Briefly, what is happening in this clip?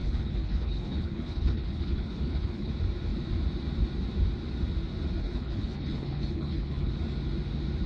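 Cabin noise of a Boeing 737-800 taxiing after landing: a steady low rumble from the CFM56 engines at taxi power and the aircraft rolling over the taxiway, with a faint high whine.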